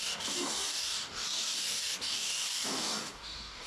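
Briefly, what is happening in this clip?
Hand sanding of body filler on a car panel.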